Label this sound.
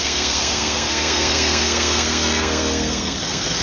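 motorcycle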